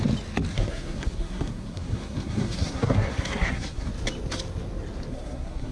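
Wind buffeting the microphone, a heavy low rumble, with a few sharp clicks scattered through it.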